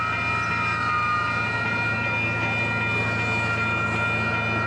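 Union Pacific No. 844 steam locomotive's whistle blowing a long, steady chord of several notes, with the locomotive rumbling underneath.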